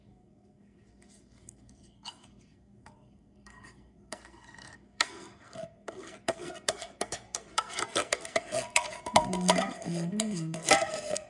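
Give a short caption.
A spoon scraping and clinking against a container in a busy run of scrapes and taps, ending with one sharp clatter.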